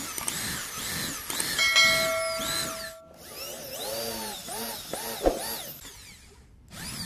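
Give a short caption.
Electric hand drill boring holes into a dark hardwood block, in three bouts with short pauses between them. The pitch dips and recovers as the bit bites. The holes clear waste from the blade mortise of a wooden hand plane.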